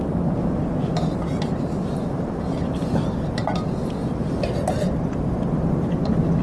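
Chopsticks clinking against a metal camping mug while noodles are eaten from it, with small scraping and eating sounds. Two sharper ringing clinks come about a second apart, midway through.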